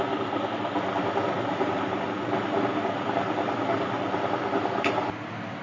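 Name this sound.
machine hum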